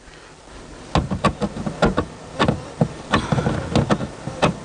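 Irregular clicks and knocks of a power driver's Torx T25 bit and hands against the plastic trunk trim panel while the bit is being fitted onto a hidden screw. They start about a second in.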